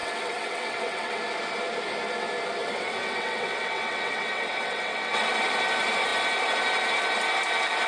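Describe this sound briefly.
Sieg SC4 mini lathe running at about 600 rpm while a parting tool, driven by the cross-slide power feed, parts off a mild steel bar: a steady motor whine over cutting noise.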